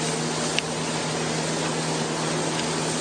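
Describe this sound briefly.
A steady, unchanging machine drone with a low hum.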